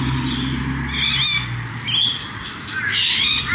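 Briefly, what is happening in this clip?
Birds chirping.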